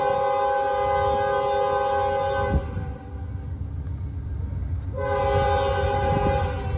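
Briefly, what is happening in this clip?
Norfolk Southern freight locomotive's air horn sounding a chord in three blasts.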